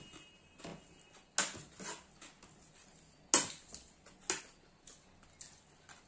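Eating sounds from people eating rice: irregular wet mouth clicks and smacks of chewing, with a spoon tapping and scraping on a plate. One sharper click stands out about three and a half seconds in.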